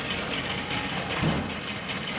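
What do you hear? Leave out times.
Candy-making machinery running with a steady, regular mechanical clatter.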